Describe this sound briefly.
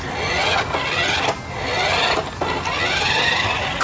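Plastic toy car rolled back and forth across a floor mat.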